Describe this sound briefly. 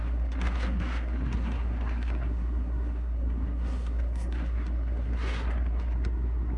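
Brown kraft packing paper rustling and crinkling in short bursts as a cat shifts about inside a cardboard box, over a steady low hum.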